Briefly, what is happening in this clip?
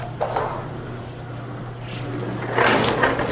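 Pittsburgh lock forming machine with its motor humming steadily.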